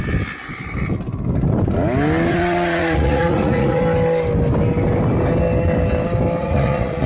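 Powered ice auger drilling into lake ice: its motor speeds up with a rising pitch about two seconds in, then runs at a steady high pitch as the auger bores down.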